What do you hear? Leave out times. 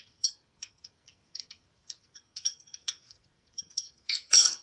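Light metallic clinks and clicks as an abrasive ball is fitted into the collet of a pneumatic straight grinder and tightened with wrenches.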